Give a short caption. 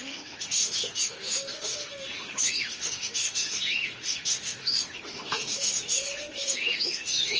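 A flock of zebra finches calling in an aviary.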